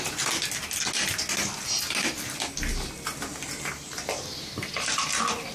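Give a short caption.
A small dog eating dry kibble from a metal bowl: a dense, irregular run of crunches and clicks as it chews and the kibble knocks against the bowl.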